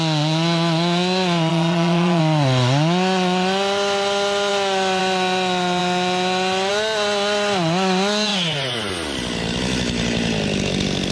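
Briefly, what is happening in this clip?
Stihl MS 261 C-M two-stroke chainsaw revving to full throttle and bucking through a thick log, running steadily under load. Its pitch dips a few times as the engine stutters in the cut.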